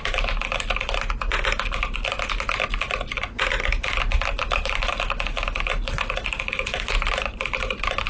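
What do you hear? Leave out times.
Steady, fast typing on an Idobao ID80 mechanical keyboard with lubed Kiwi tactile switches, HK Gaming keycaps and Durock stabilizers, without plate foam.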